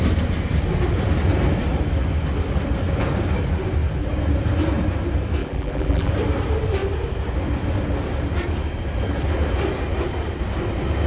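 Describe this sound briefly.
Freight train container wagons rolling past: a steady, loud rumble of wheels on rail with scattered clanks.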